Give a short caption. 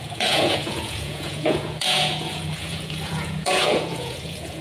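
Metal spatula knocking and scraping against a large metal wok as fried noodles are stirred and tossed: about eight sharp clanks with a short ring, spaced irregularly.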